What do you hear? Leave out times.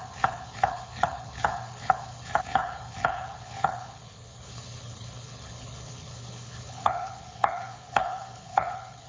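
Chef's knife slicing onion, carrot and green pepper on a wooden cutting board.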